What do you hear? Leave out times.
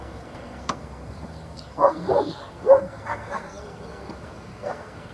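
A German shepherd-type dog barking in short bursts, several quick barks at a time, at a decoy in a bite suit, as in the search-and-bark part of a ring trial.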